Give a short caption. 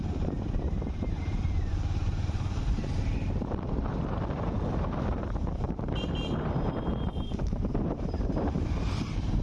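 Steady low rumble of a motor vehicle, such as a motorcycle, riding along, with wind on the microphone.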